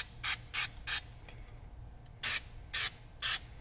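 Aerosol can of 3M rubberized undercoating sprayed in short hissing bursts: four quick squirts, a pause of about a second, then four more.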